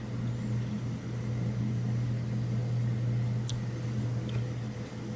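TION Standard breather's fan running steadily with a low hum, with one sharp click a little after halfway.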